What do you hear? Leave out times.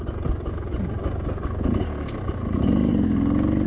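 Dirt bike engine revving up through the gears.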